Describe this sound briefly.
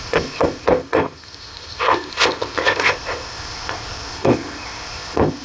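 Hammer driving a nail through a metal joist-hanger bracket into a wooden joist, tacking the bracket in place with a single nail: a few scattered taps.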